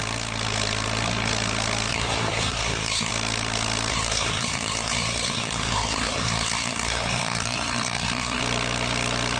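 Fiat 130-90 tractor's six-cylinder diesel engine running steadily under load as it drags a block-laden pulling trailer.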